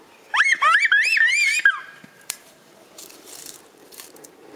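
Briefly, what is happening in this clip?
Puppy whining in two long, high, wavering cries.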